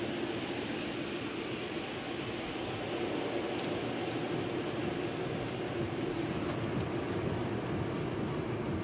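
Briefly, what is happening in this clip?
Sonny's tunnel car-wash equipment heard from inside the car.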